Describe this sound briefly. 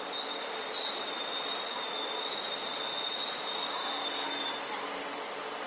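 JR East E4 series double-deck Shinkansen, two sets coupled, creeping into the platform and braking to a stop, with a steady high-pitched squeal over the rolling rumble.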